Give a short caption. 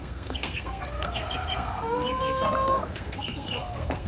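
Backyard chickens clucking and calling as they forage, short calls scattered throughout.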